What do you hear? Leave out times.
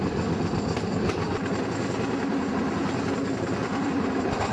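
Cambodian bamboo train (norry) running along the rails: a steady loud rattle and rapid clatter of its wheels over the worn track.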